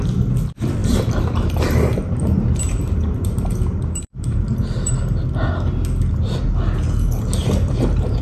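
Close-up eating sounds: chewing and smacking of mouthfuls of fish curry and rice eaten by hand, with small clicks and squelches of fingers in the wet curry and clinks of metal bracelets and rings.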